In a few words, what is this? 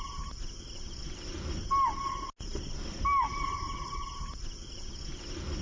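animal call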